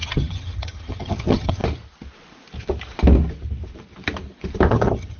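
Hard plastic vacuum-cleaner housing parts and the motor being handled and knocked against a wooden workbench: a series of irregular knocks and clatters, loudest about three seconds in.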